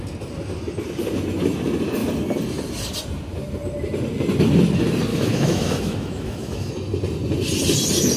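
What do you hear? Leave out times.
Empty flat wagons of a freight train rolling past on steel rails.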